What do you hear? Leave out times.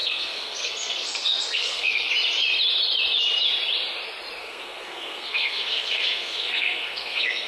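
Many small birds chirping and singing at once.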